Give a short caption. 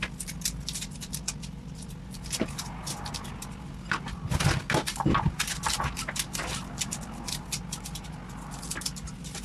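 Kitchen knife cutting through a whole pineapple and knocking on a plastic cutting board.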